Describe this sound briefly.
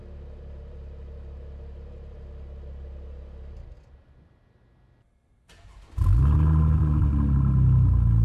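Chevrolet Camaro's 3.6 L LGX V6 idling quietly through the stock exhaust. After a brief silence, the same engine starts up much louder through a Mishimoto Race axle-back exhaust and holds a fast idle.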